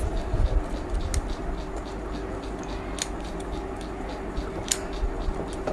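A child drinking water from a steel tumbler to wash down a tablet, with soft swallowing clicks about every two seconds over a faint steady hum.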